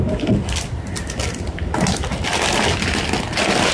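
Two light knocks, then a plastic bag wrapped around a scarf crinkling as it is handled, building from about two seconds in and getting louder near the end.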